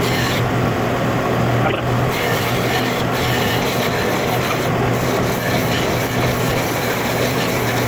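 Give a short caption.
Continuous rasping and rubbing of a tool working the wood of a walnut hammer handle as it is shaped, over a steady low hum.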